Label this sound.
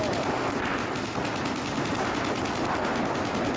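paintball marker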